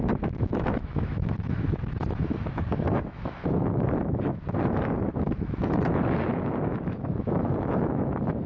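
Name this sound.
wind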